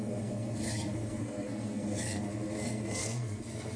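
Pontiac GTO's V8 running steadily through its dual exhausts, with a few short hissing noises over it.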